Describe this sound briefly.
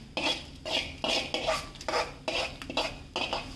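Metal spatula scraping and knocking against a metal kadai, pushing dry-fried red chillies and spice seeds out of the pan onto a plate, in a run of short, irregular strokes.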